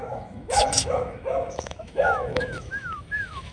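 Hmong bobtail puppies giving several short yips and barks. In the second half comes a run of five quick, high, falling whistled notes, about two or three a second.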